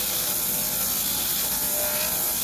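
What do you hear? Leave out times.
Bench grinder running with a steel blade pressed against its abrasive wheel: a steady hissing grind over the motor's hum.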